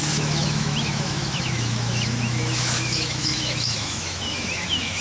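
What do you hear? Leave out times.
Small birds chirping over and over.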